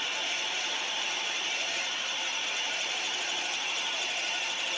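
Twist drill cutting into a bearing-bronze bushing turning in a 1911 Hendey lathe: a steady, high scraping noise of the cut over the running lathe.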